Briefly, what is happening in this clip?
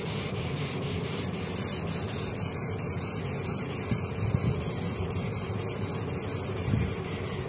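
Longhorn beetle stridulating: a hissy, rasping squeak repeated in short, evenly spaced strokes.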